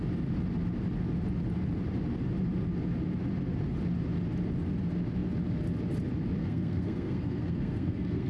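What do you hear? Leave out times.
Cabin noise of a Boeing 787-8 at takeoff thrust: the steady, loud roar of its engines and rushing air heard through the fuselage as the jet lifts off the runway and climbs out.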